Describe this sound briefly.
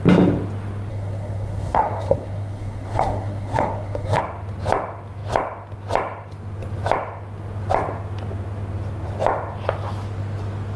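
Chef's knife cutting a carrot on a plastic cutting board, preparing julienne strips. About a dozen separate, sharp cuts come first.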